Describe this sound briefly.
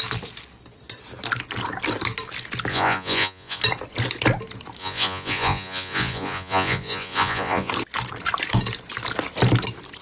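Slime being poked, squished and stretched by hand in glass bowls: rapid, irregular sticky clicks and small pops of trapped air.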